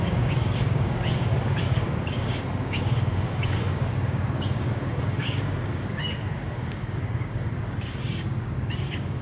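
Small bird chirping over and over in the trees: short, high, falling chirps at two to three a second, growing sparser about halfway through, over a steady low rumble.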